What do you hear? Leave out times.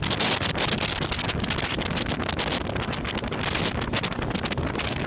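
A BTR-80 armoured personnel carrier's V8 diesel engine runs steadily as the vehicle drives along, heard from on top of the hull.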